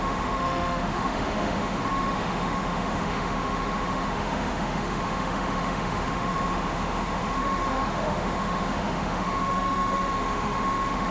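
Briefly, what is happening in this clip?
Steady drone of industrial machinery running, with a constant high-pitched whine over it and no change throughout.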